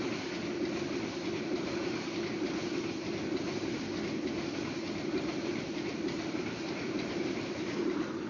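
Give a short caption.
Hyundai Rotem diesel-electric locomotive sounding its horn.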